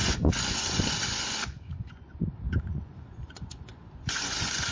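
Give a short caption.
Handheld cordless power tool with a socket running lug nuts onto a golf cart's aluminum wheel.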